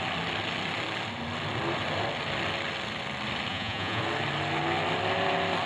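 Several full-size demolition derby cars' engines running hard and revving together, their pitch rising and falling over a dense, steady engine din.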